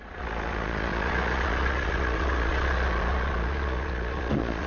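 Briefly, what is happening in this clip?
Hyundai Santa Fe engine idling steadily, heard up close in the open engine bay.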